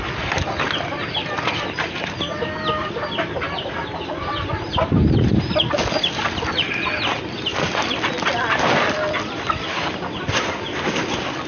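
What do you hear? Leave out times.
Woven plastic sacks being handled and rustled.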